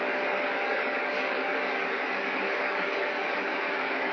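Steady machinery drone and hiss with a faint low hum from a harbour crane working a lift over a ship's hold.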